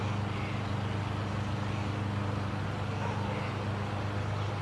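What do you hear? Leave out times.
Hwadam Forest monorail car running along its track.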